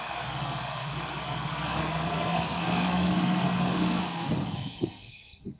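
Isuzu 6BG1 six-cylinder diesel of a Dalian CPCD60FA forklift running, revving up and rising in pitch over a few seconds, then dropping back about four and a half seconds in. A few irregular low thumps follow near the end.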